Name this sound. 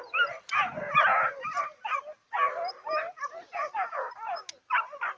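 hound puppies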